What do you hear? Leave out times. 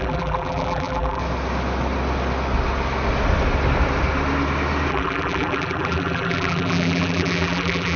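GMC C7000 dump truck's 8.2-litre Detroit Diesel engine pulling away and driving off.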